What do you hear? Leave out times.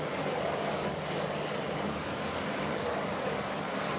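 Refurbished 1974 KONE inclined elevator running.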